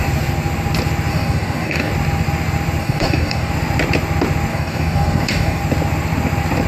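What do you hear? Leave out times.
Scattered short, sharp clicks and taps of a nut driver turning and seating the screws of a plastic RV shore power cord hatch, about ten in all, over a steady low background hum.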